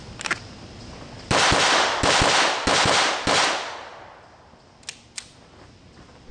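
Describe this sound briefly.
Gunshots fired in quick pairs as double taps.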